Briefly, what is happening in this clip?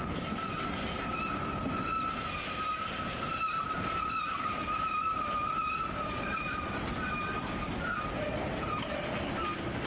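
Freight cars (covered hoppers and boxcars) rolling past at close range: a steady rumble and clatter of steel wheels on rail.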